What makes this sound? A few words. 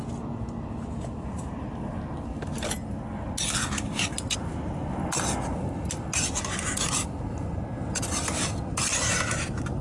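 cooking utensils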